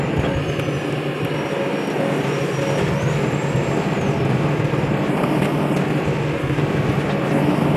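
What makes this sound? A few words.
excavator engine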